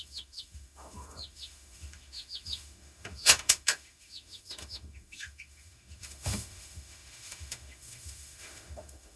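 Chickens giving soft, high clucks in short runs of three or four notes, several times. A few sharp wooden knocks and clicks come from a slatted coop door and its latch being handled, the loudest a little past three and a half seconds in.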